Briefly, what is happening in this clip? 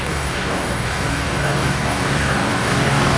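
Police helicopter circling overhead.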